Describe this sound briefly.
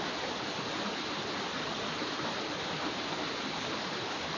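A small forest stream running over rocks, a steady, even wash of water that does not change.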